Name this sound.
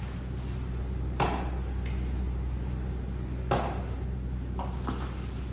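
grappling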